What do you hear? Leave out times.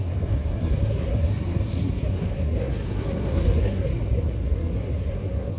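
Norfolk Southern freight train's double-stack container cars and autorack cars rolling past close to the track, a loud, steady rumble of steel wheels on rail.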